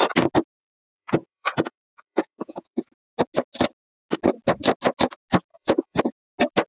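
Kitchen knife chopping green chillies on a plastic cutting board: sharp knocks, scattered at first, then a quick steady run of several chops a second from about halfway in.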